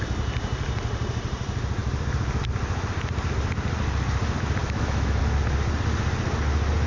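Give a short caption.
Motorcycle engine running steadily at low speed on a rough, wet gravel road, with wind and road noise on the bike-mounted camera's microphone and scattered clicks of loose stones.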